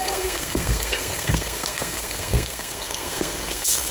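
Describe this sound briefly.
Tuna kebabs sizzling steadily as they fry in oil in a pan. A fork and spatula turning them make scattered light clicks and scrapes against the pan.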